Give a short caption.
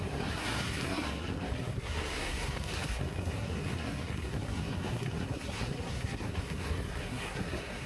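A 2023 KTM 890 Adventure R's parallel-twin engine running under way.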